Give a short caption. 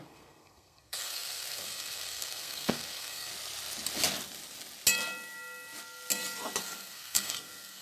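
Cauliflower and potato pieces frying in oil in a wok.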